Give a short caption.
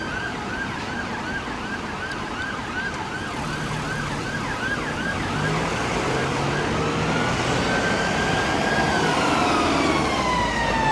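UK ambulance siren sweeping slowly up and down in its wail.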